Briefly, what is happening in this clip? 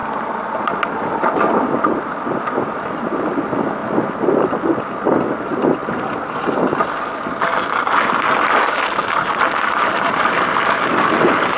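Bicycle tyres rolling along a path, heard from on the bike.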